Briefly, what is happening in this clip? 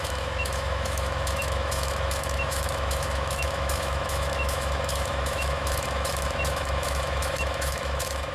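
Steady mechanical ticking and whirring.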